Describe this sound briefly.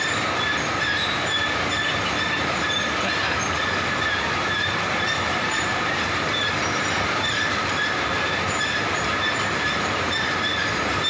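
Rubber-glove production line running: its long chain conveyor carrying the glove formers gives a steady metallic rattle with several high squealing tones held throughout.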